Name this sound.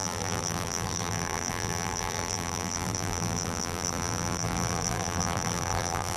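insect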